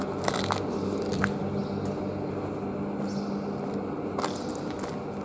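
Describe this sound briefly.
Footsteps on a gritty, debris-strewn concrete floor, with scattered crunches and sharp clicks, over a steady low hum.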